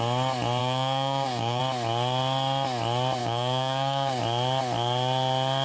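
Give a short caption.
Engine-driven wood saw cutting timber.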